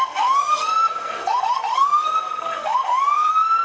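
A siren sounding loudly in repeated cycles: a few quick rising chirps, then a longer tone that rises and holds, three times over.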